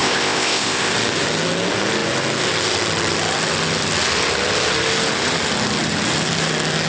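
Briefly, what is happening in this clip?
Several demolition-derby pickup truck engines revving together, their pitches rising and falling over one another as the trucks drive and push in the arena.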